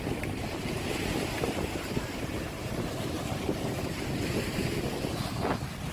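Wind rumbling on the microphone over small waves washing and breaking against a rock and pebble shore.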